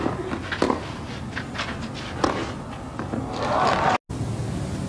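Tennis ball knocks: a few sharp single strokes about a second apart, then a short rise of crowd noise that cuts off abruptly about four seconds in.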